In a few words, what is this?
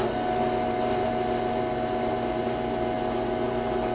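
drill press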